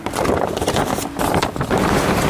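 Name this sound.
paper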